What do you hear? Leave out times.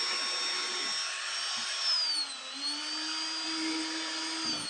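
Ridgid cordless drill running with a small bit, boring through the bottom of a plastic 5-gallon bucket.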